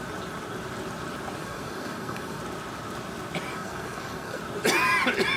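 Steady rushing of a large aluminium seafood boil pot at a rolling boil over its burner. Near the end a man coughs and clears his throat on the strong, spicy steam.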